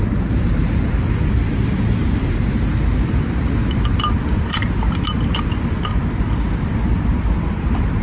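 Metal spoon stirring iced coffee in a glass: a quick run of clinks of spoon and ice against the glass, mostly between about three and a half and six seconds in. Under it runs a steady low rumble.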